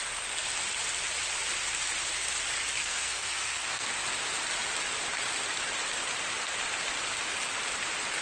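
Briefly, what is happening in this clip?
Small waterfalls splashing over mossy rock ledges into shallow pools.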